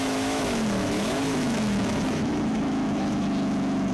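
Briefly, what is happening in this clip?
Garden tractor engine revving up and held at high revs under load while pulling a weight-transfer sled.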